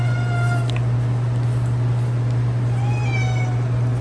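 A house cat meowing twice: one call at the start and another about three seconds in, the second falling slightly in pitch. A steady low hum runs underneath.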